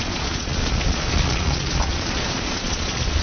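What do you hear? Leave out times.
Steady rain falling on grass, pavement and leaves: an even, unbroken hiss.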